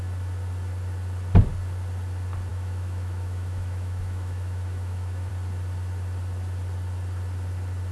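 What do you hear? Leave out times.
A steady low hum.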